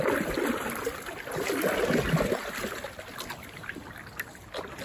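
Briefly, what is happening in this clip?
Canoe paddling.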